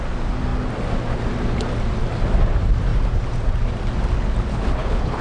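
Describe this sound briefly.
Wind buffeting the microphone: a steady, heavy low rumble with a rushing hiss above it.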